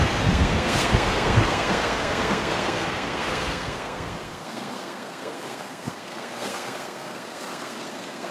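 Wind buffeting the microphone over a steady rush of sea water from a moving ship. The low wind rumble drops away about halfway, leaving a quieter hiss, and the sound cuts out abruptly for a moment near the end.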